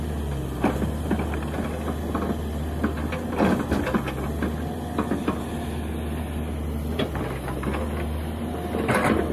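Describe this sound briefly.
Kobelco SK210LC hydraulic excavator working as it digs and dumps soil: a steady diesel drone with a wavering hydraulic whine. Sharp clanks and rattles from the bucket and falling clods come several times.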